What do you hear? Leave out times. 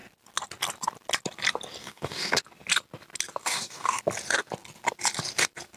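Close-miked crunching and chewing of crisp fried snacks such as papad and pakoras, two eaters biting and munching. Irregular crisp crunches follow one another throughout with no pause.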